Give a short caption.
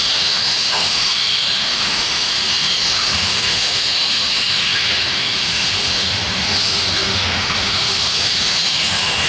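Covered hopper cars of a freight train rolling past close by: a steady rolling noise of steel wheels on rail with a hiss.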